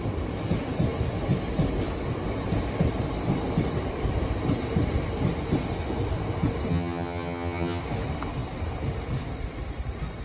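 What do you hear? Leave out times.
Freight train's open box wagons rolling past on the rails: a continuous rumble with a rapid, uneven clatter of wheels on the track.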